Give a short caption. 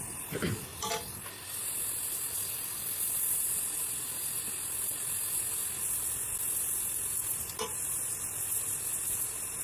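LPG gas-torch flame hissing steadily as it melts aluminum filler rod into a weld bead, with a few sharp clicks now and then.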